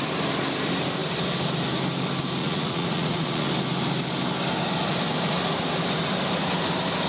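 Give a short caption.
Light helicopter's engine and rotor running steadily in flight, heard from inside the cabin: a constant loud drone of low tones over a rushing hiss.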